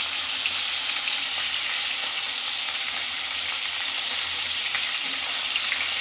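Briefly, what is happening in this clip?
Katla fish pieces sizzling steadily as they shallow-fry in hot oil in a kadai, with a spatula now and then scraping the pan as it turns them.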